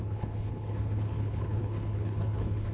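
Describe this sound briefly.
Railway ballast regulating machine's diesel engine running steadily, heard from inside its cab as a loud drone with a deep hum and several steady higher tones.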